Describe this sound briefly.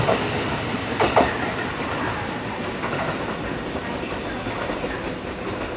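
Kintetsu electric train running on the line, its motor whine rising slowly in pitch over a low rumble, with wheels clacking over rail joints.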